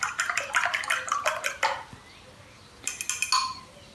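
Eggs being beaten with a metal fork in a glass bowl: quick, rapid clicks of the fork against the glass for about two seconds, then a brief second flurry a little after two and a half seconds in.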